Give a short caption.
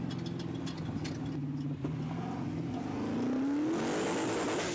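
Twin-turbo LS V8 of a sand buggy, heard from inside the cab, running hard under load.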